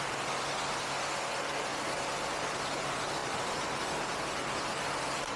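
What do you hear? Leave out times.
Pressure washer spraying a jet of water onto a car windshield to rinse off pre-wash: a steady hiss with a low hum beneath.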